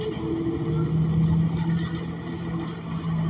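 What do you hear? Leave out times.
Interior of a New Flyer XN40 natural-gas bus under way.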